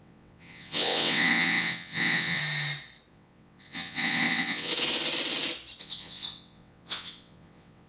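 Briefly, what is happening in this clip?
Circuit-bent Sounds of Nature flashlight toy playing its nature sound samples pitch-bent and glitched.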